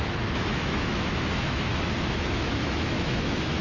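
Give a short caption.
Yak-52's nine-cylinder M-14P radial engine running in flight, under a heavy rush of wind over the wing-mounted camera. The sound is loud and steady.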